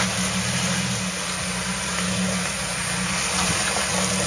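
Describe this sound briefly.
Jeep Wrangler Rubicon's 4.0-litre straight-six engine running steadily at low revs as it crawls over rock.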